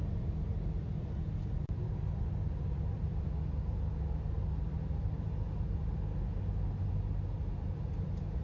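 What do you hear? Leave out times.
Steady low road and wind noise inside a car's cabin at highway speed, with strong wind blowing around the car.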